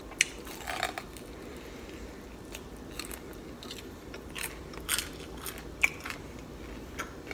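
A person biting and chewing an air-fried balsamic chicken wing, with a few scattered crunches and mouth clicks.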